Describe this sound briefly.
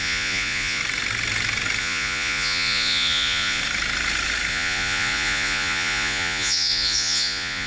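Go-kart engine running at racing speed, heard from an onboard camera.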